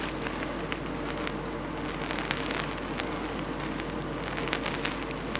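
Metal lathe screw-cutting a thread in a bronze bar with a threading insert: a steady hiss with a faint hum and scattered light ticks. The cut runs without chatter, the work supported by a tailstock centre.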